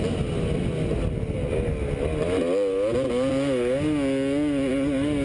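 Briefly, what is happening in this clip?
Motocross dirt bike engine heard from a helmet-mounted camera, its revs rising and falling over and over as the throttle is worked around the track.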